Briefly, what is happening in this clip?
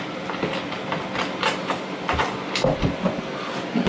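Scattered light metallic clicks and taps of an aftermarket exhaust muffler and its mounting hardware being handled and fitted to an ATV.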